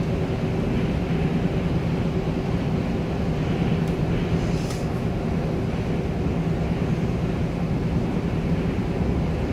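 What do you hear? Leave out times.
Steady rumble of a moving passenger train heard from inside the carriage, with a low steady hum under it and a few faint ticks.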